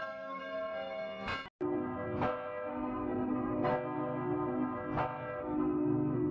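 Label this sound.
church bell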